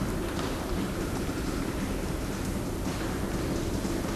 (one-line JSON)
{"title": "berlin, friedelstraße: hinterhof - the city, the country & me: backyard", "date": "2013-01-28 01:47:00", "description": "melt water dripping from the roof\nthe city, the country & me: january 28, 2013", "latitude": "52.49", "longitude": "13.43", "altitude": "46", "timezone": "Europe/Berlin"}